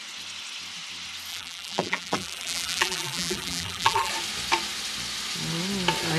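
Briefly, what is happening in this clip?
Ground beef frying in a skillet, stirred with a wooden spoon that clicks and scrapes against the pan.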